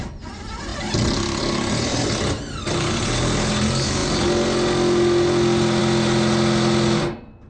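Cordless drill running under load against a steel side piece of a wagon box, in two runs with a brief break a little under three seconds in, its pitch steady, then stopping suddenly near the end.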